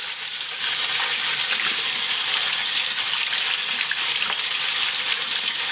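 Water running from a faucet into a sink while soapy hands are rubbed and rinsed under the stream, a steady splashing hiss that fills out about half a second in.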